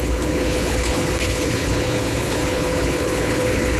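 DC TIG welding arc, set at 100 A and struck by lift-arc (the tungsten touched to the plate and lifted, no high-frequency start), burning with a steady hiss over the hum of the inverter welder. A few faint clicks in the first second and a half.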